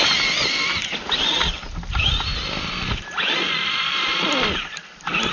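Traxxas Stampede two-wheel-drive RC monster truck's electric motor and drivetrain whining in a series of throttle bursts, rising and falling in pitch, as its tyres spin and dig through snow. The loudest burst comes at the start.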